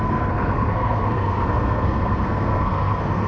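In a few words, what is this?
race car engine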